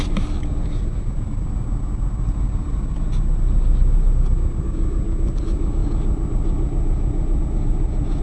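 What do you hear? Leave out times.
Inside a Suzuki Alto crawling in traffic: a low, steady engine and road hum heard through a dashboard camera's microphone.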